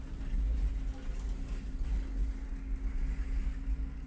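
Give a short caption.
Inside a FIAT Ferroviaria Cityway articulated tram as it runs along the street: a heavy, steady rumble of the car and its wheels on the rails.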